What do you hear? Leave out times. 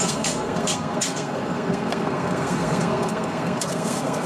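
Coal forge fire burning hard under a steady air blast, a continuous rushing noise with a faint hum. Scattered sharp crackles and clicks come from the burning coal and the iron in the fire.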